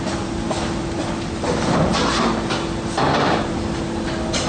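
Refrigerator door opened about two seconds in and shut about a second later as a bottle of coffee creamer is put back, over a faint steady hum.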